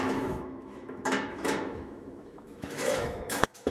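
Parts of a wire rat cage being handled and set in place: a few short knocks and rattles, with a sharp clack about three and a half seconds in.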